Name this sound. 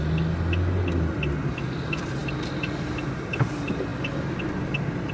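turn signal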